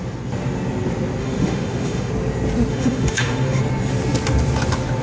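Lottery ticket vending machine running steadily as it dispenses a scratch ticket, with a sharp click about three seconds in.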